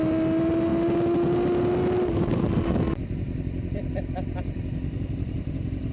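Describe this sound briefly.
Sport motorcycle engine at high revs on track, with heavy wind noise.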